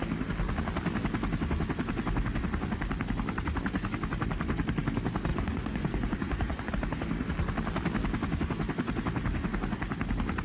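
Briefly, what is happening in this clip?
A Mil Mi-8/Mi-17-type helicopter flying, its main rotor beating in a fast, steady chop over the engine rumble.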